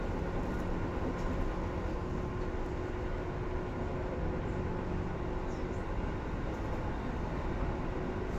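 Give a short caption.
Tobu 10030 series electric train under way, heard loud from inside the car near the line breaker.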